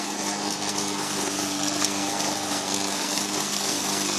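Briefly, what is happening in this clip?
Walk-behind rotary lawn mower's small gasoline engine running steadily while cutting grass.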